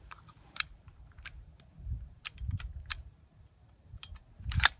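Scattered sharp metallic clicks and rattles of a big-bore air pistol being handled and loaded, with a quick cluster of clicks near the end, over low wind rumble on the microphone.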